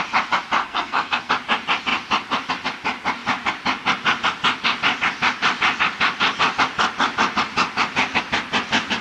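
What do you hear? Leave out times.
Steam locomotive hauling a passenger train, its exhaust chuffing in a fast, even rhythm with a hiss of steam, getting steadily louder as it approaches.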